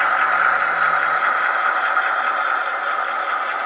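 HO scale model train running: a diesel locomotive model pulling covered hopper cars along the track, a steady whir that fades slightly as it moves away.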